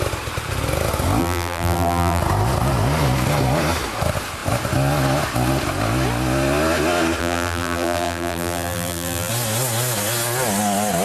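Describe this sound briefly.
Hard enduro motorcycle engines revving up and down in short bursts over and over, the pitch rising and falling as the throttle is worked.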